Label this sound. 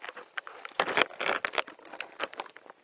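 rustling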